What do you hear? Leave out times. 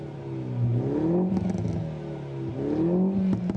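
Mini Cooper S R56's 1.6-litre turbocharged four-cylinder being revved in repeated blips while stationary, heard through a Milltek Sport cat-back exhaust.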